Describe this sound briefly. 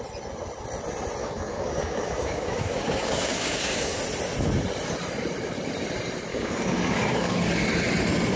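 An NJ Transit commuter train approaching over gusty wind on the microphone.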